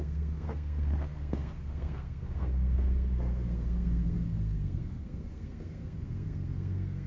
Berlin: Vermessungspunkt Friedel- / Pflügerstraße - Klangvermessung Kreuzkölln ::: 02.12.2010 ::: 19:35
Berlin, Germany, 2 December 2010, 19:35